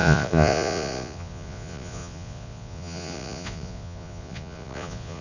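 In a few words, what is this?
breathing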